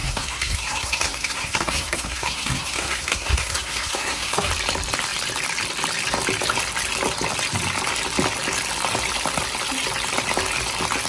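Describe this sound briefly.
Whole sparrows deep-frying in hot oil in a steel wok.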